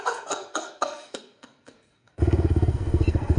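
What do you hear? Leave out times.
A man's exaggerated laughing that turns into sobbing, in short gasping pulses that fade out.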